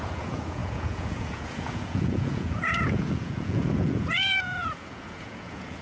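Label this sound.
cat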